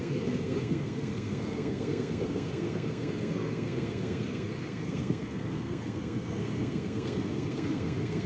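Steady rumble of a passenger train's sleeper coaches rolling past at close range on the adjacent track, wheels running on the rails.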